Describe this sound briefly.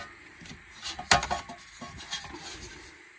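Light metal clinks and knocks as a metal pot stand is fitted onto a small spirit burner and a titanium canteen cup is handled.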